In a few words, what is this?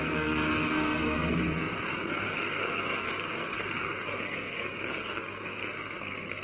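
recording hiss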